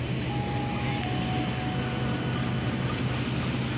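Steady low machinery hum of a passenger train standing at a station, with a few faint thin steady tones coming and going above it.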